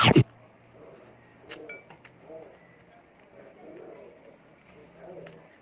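A person biting into a piece of air-fried chicken, with a short loud crunch right at the start, then chewing with faint mouth clicks and soft low murmurs.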